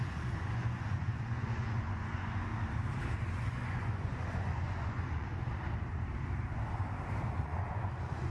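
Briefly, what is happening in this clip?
Learjet 35's twin Garrett TFE731 turbofans at takeoff power on the takeoff roll: a loud, steady jet noise that holds without a break as the jet accelerates down the runway.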